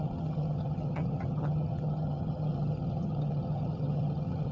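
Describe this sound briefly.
Ford Super Duty pickup engine idling steadily, with several short metallic clicks and knocks from the steel ball-mount hitch being handled at the receiver.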